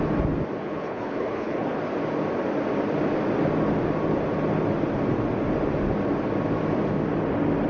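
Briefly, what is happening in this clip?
A passenger ferry under way: the steady rush and rumble of the ship and the sea.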